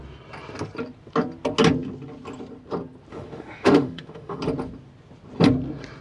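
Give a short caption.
Irregular clicks, clinks and scrapes of brass plumbing fittings and hand tools being handled as a brass valve fitting is fitted onto a tankless water heater.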